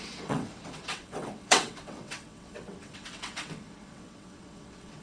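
Hands fitting and pressing pieces onto a painted aluminium diorama set: a series of light taps and clicks, a sharp click about one and a half seconds in and a heavier knock near the end.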